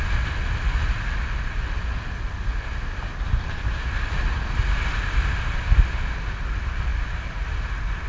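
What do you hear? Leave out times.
Wind noise from the airflow of paraglider flight buffeting the camera microphone: a steady low rumble with a few sharper gusts, and a thin steady whistle above it.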